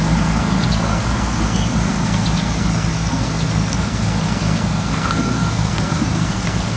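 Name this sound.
vehicle engine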